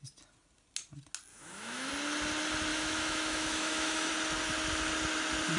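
Handheld battery-powered mini fan switched on with two clicks of its button about a second in. Its small motor spins up, rising in pitch, then runs at a steady whir with a constant hum.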